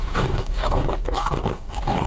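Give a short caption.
A person biting and chewing chunks of hard ice: a dense, continuous run of sharp crunches and cracks as the ice breaks between the teeth.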